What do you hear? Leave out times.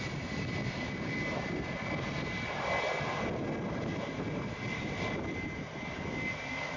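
Airbus A321 jet engines on final approach.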